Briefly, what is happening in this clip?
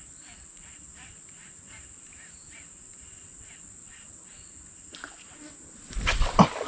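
Insects in vegetation keep up a steady high drone.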